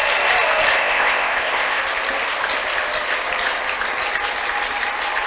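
Congregation applauding steadily, a dense even patter of many hands clapping.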